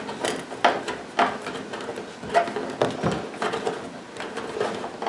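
Phillips screwdriver turning screws by hand through a steel hinge bracket into a wooden cabinet: faint, irregular clicks and scrapes of metal on metal and wood.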